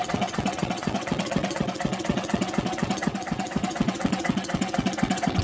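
1937 Lister CS 3.5 hp single-cylinder cold-start diesel stationary engine running steadily at about 650 rpm, with a fast, even beat of knocks from its firing and valve gear.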